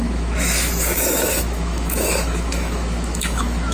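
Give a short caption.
A person eating noodles close to the microphone: chewing.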